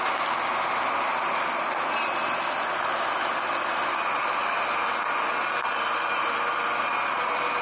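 New Holland E215 crawler excavator's diesel engine and hydraulics working steadily as it digs into earth and lifts a full bucket, with two short sharp knocks about four and a half and five and a half seconds in.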